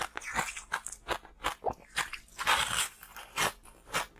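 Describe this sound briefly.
Biting and chewing a porous, multicoloured block of ice up close: a dense, continuous run of crunches and crackles, with louder bites now and then.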